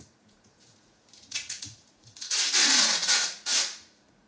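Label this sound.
adhesive tape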